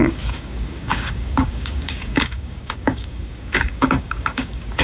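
Fingers pressing and squeezing thick green slime, giving irregular small clicks and crackles.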